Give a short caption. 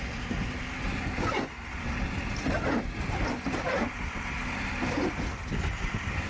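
Diesel engines of a crawler bulldozer and a heavy truck running hard under load in mud, a dense continuous rumble with scattered knocks and clanks.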